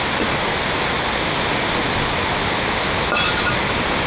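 Steady hiss, with a hollow concrete block knocking down onto another about three seconds in, a brief clack followed by a lighter knock.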